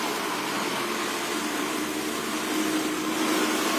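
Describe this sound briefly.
Steady road traffic.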